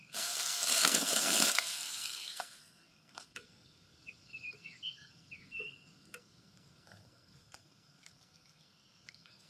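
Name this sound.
hatchet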